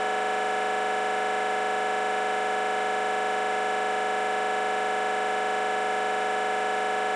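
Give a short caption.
Building fire alarm sounding continuously: one loud, unbroken, unchanging tone made of several pitches at once.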